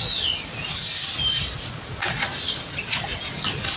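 Dry rice husks pouring out of a plastic bucket into a pot, a steady hiss that stops about halfway through. A few light knocks and scrapes follow as a hand spreads the husks inside the pot, the sharpest knock about two seconds in.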